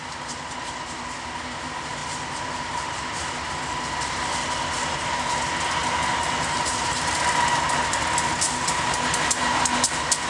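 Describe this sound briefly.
Freight train led by GE diesel locomotives approaching and passing.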